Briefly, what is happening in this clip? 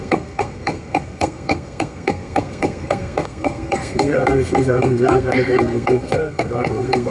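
Small hammer tapping a coiled lead fishing sinker against a flat stone to clamp it onto the line.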